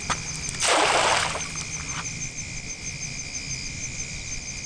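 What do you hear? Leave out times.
Crickets trilling steadily at a high pitch.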